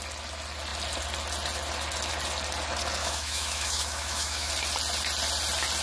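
Frozen peas, carrots and chopped onion sizzling in oil in a wok while being stirred with a wooden spoon: a steady hiss that slowly grows louder.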